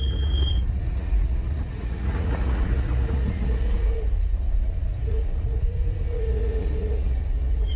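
Mazda Miata race car's four-cylinder engine running low and steady, heard from the open cockpit as the car slows to a crawl after its run. A brief high beep sounds near the start.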